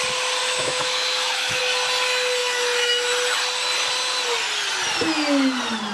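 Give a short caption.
Trim router switched on with a quick rising whine, running at a steady high whine as it cuts along a pine board's edge.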